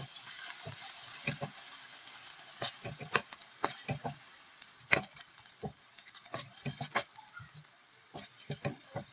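Wooden spatula stirring minced meat in a nonstick frying pan, making irregular clicks and taps as it knocks and scrapes the pan, over a faint steady hiss.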